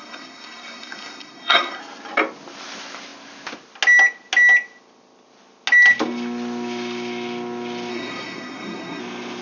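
Microwave oven: two sharp clacks, then three short keypad beeps, then the oven starts running with a steady hum that slowly gets quieter.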